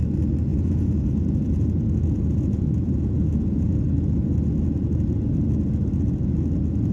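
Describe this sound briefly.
Steady low roar of a Boeing 737-800's CFM56-7B jet engines and rushing airflow, heard inside the cabin during the climb after takeoff.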